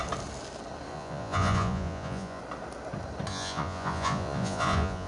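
Steel tongs scraping and knocking against a hot flat griddle (tawa) as a besan roti is shifted on it, several short scrapes with the loudest about one and four seconds in.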